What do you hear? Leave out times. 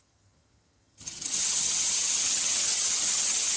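LEGO Technic pneumatic V8 engine running on compressed air, with a loud hiss of air and a rapid mechanical clatter of its pistons.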